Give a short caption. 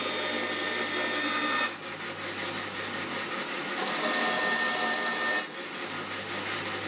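A band saw runs with a steady low hum, cutting the rough rounded corners off a wooden tabletop.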